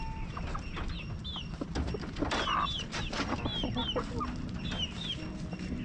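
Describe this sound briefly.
Free-range village chickens clucking, with many short high chirps repeating throughout.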